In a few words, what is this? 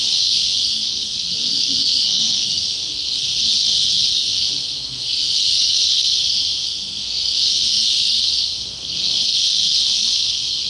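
cicada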